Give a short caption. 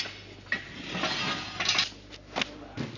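Cardboard boxes of parts being handled and set down: a run of irregular clinks and knocks.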